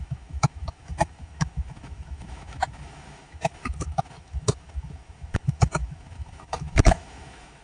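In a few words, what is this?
clicks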